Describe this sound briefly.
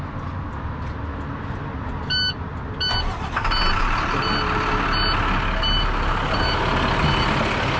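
International truck's diesel engine started with the key.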